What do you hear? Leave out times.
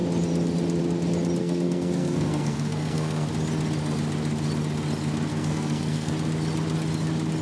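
Fordson Super Dexta's three-cylinder diesel running under steady load, powering a JF MS5 side-mounted combine harvester threshing wheat.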